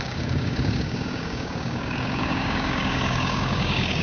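Pickup trucks and a jeep driving past one after another, their engines running steadily. The sound grows a little louder as a pickup passes right by the microphone near the end.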